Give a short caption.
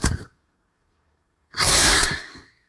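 FPV quadcopter's motors and propellers whining, the pitch rising and falling constantly with the throttle.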